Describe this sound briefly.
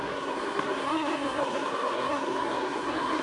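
Small engine of a motorized rail cart running steadily as it travels along the track.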